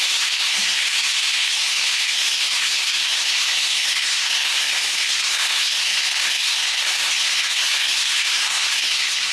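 Meat patties sizzling steadily as they fry in a deep pan, an even crackling hiss.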